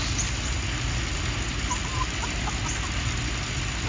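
Backyard chickens clucking softly as they forage, a few short calls about two seconds in, over a steady low rumble.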